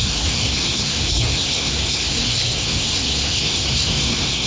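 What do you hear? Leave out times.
Chorus of many cicadas buzzing together, a steady, high-pitched drone.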